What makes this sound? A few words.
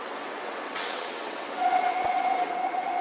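subway train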